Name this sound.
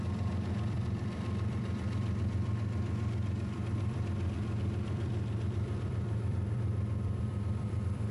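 diesel locomotive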